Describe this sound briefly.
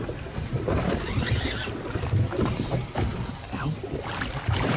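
Small waves slapping against the hull of a drifting boat, with irregular knocks and wind on the microphone.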